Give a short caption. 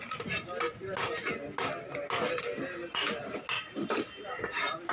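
A knife chopping and scraping blue swimmer crabs on a wooden chopping block.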